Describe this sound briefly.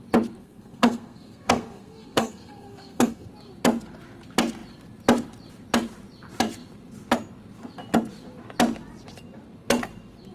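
Hand adze chopping into the wood of a dugout canoe hull, hollowing it out.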